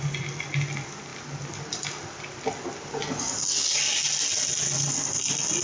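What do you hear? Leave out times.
Paniyaram batter frying in oil in a paniyaram pan.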